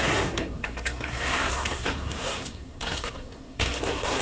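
Plastic paper tray of a Brother HL-5250DN laser printer sliding out of the printer with a light scraping hiss, followed by small plastic clicks and knocks as it is handled and set down.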